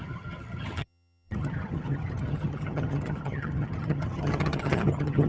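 Safari vehicle driving along a bumpy dirt track: engine running under a steady rumble, with irregular low jolts from the rough track and wind on the microphone. The sound drops out completely for about half a second about half a second in.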